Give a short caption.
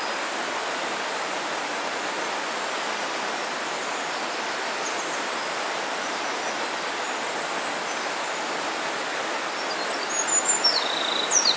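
Steady rush of a mountain stream.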